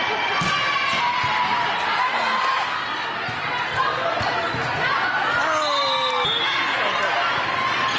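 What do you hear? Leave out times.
Indoor volleyball play echoing in a gymnasium: the ball being struck, with short high squeaks that fit sneakers on the court. Players and spectators talk and call out throughout, no words standing out.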